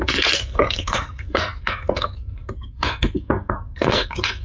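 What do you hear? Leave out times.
Unboxing handling sounds: a folded paper instruction leaflet crackling and rustling as it is opened and handled, with taps and scrapes of cardboard packaging and a USB cable on the tabletop. Irregular crisp crackles come in clusters.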